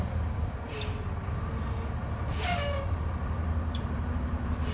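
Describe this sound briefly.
A vehicle engine idling with a steady low hum, joined by several brief hissing bursts and a few short high chirps.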